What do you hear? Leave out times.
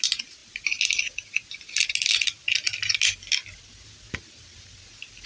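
Small plastic dolls and their clip-on dresses being handled in a bowl: light clicks and rattles of plastic knocking together, coming in several bursts with quiet gaps between.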